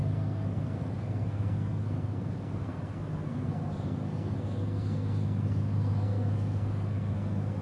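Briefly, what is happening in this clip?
Bulk carrier's engine.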